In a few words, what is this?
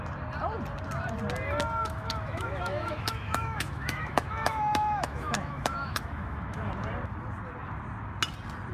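catcher's mitt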